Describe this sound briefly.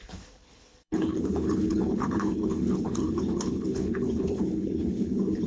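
German Shepherd puppy lapping from a bowl.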